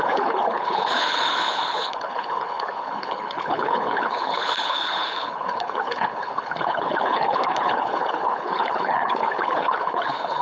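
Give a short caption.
Scuba diver's regulator breathing underwater.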